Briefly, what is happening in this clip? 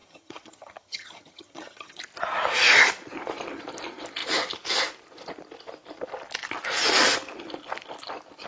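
A person eating black bean sauce instant noodles close to the microphone.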